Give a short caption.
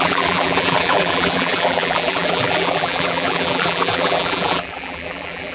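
Creek water rushing and splashing over rock ledges, loud and close.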